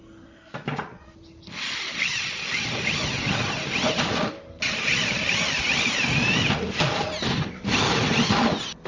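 Electric hand drill boring through the thin steel of an oil drum in three spells, with a wavering high squeal as the bit cuts the metal. A light knock comes about half a second in.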